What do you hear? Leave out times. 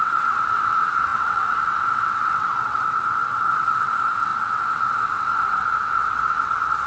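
Chorus of Brood II periodical cicadas (Magicicada) massed in the vegetation: a steady, unbroken, high droning buzz, with single calls here and there sliding down in pitch at their ends.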